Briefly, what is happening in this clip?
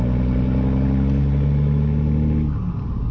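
Caterpillar C-15 diesel in a straight-piped Kenworth semi pulling through the gears, heard from inside the cab.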